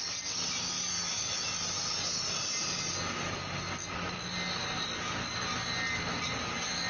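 Electric bench grinder running with a bolo knife blade held against its wheel: a steady hiss of steel on the wheel over the motor's hum. The hiss thins about three seconds in as the pressure on the blade changes.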